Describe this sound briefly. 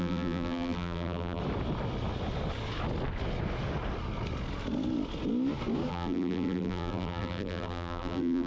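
Enduro dirt bike engine revving up and down over and over while being raced.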